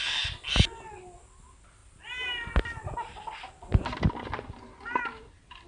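An empty plastic bottle kicked and knocked about on dirt ground, giving several sharp clicks, amid short high-pitched cries.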